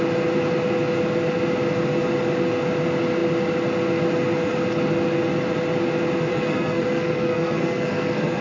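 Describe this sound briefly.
Steady cabin noise inside a taxiing Boeing 747, its jet engines at idle: an even hum carrying two steady tones, one lower and one higher, that hold unchanged.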